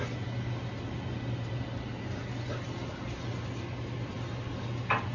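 A steady low hum, with two short knocks near the end.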